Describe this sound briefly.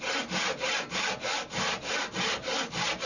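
Japanese pull saw cutting a 45-degree miter through a mahogany strip in a wooden miter box.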